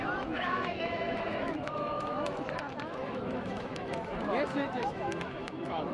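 Overlapping voices of a group of people, with sharp crackles and pops from a large burning wood bonfire scattered throughout.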